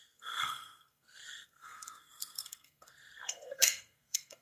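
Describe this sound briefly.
Wires and a duplex receptacle being pushed into a steel electrical box: rustling and scraping of wire and plastic against metal, with a few sharp clicks.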